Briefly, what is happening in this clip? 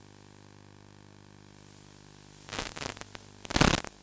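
Bursts of radio static hiss on the analog FPV video feed's audio.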